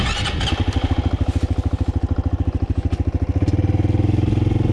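Honda CT125's single-cylinder four-stroke engine firing up and settling into a steady idle, with rapid, even exhaust pulses.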